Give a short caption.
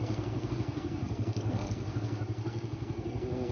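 Suzuki motorcycle engine running steadily with a fast, even pulse, heard from the rider's seat.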